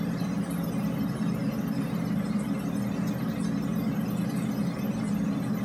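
Steady low rumbling noise inside a drainpipe, picked up by a recorder five feet down the pipe under a sofa cushion. No air-horn blast stands out.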